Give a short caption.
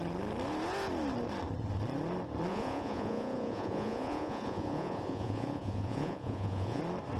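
Demolition-derby truck's V8-style engine heard through short open vertical exhaust stacks right beside the microphone. It is loud and revs up and down over and over as the truck accelerates, backs up and turns.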